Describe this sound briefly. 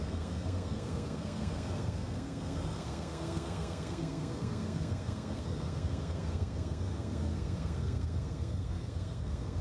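Loud, steady low rumbling drone with an even hiss above it, unbroken throughout.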